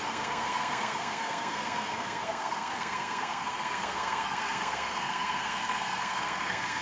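Maxxi Bimo crawler combine harvester running steadily as it drives on its tracks: an even machine noise with a steady high whine.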